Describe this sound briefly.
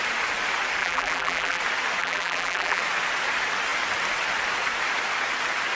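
A large audience applauding steadily.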